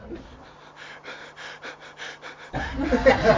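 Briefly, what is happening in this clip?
Laughing and snickering in short breathy bursts, dying down over a steady low hum.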